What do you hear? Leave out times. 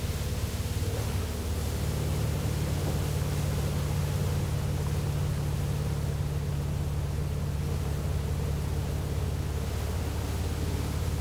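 A tow boat's engine drones steadily under load, its low hum shifting slightly in pitch a few times. It sits under a constant loud rush of wind and churning wake water.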